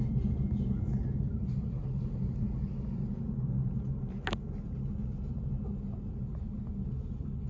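Tram running on rails, a steady low rumble, with one brief sharp squeak about halfway through.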